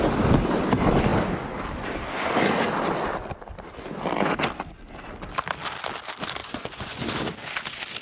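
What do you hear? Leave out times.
Skier's fall on a groomed slope: body, skis and a pole-mounted camera scraping and sliding over snow with wind buffeting the microphone and a few dull thumps.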